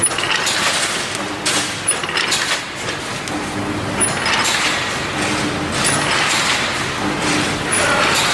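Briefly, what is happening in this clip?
A wire mesh welding machine for anti-climb fence panels running its automatic cycle.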